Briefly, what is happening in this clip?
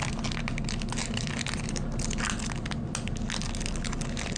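Clear plastic wrapper crinkling and crackling in irregular clicks as the bagged toys are handled, over the steady low rumble of a moving subway train.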